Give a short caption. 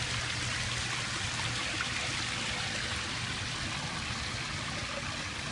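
Koi pond waterfall splashing steadily, water driven by a 3000 gph pump spilling from clay pots down a rock wall into the pond.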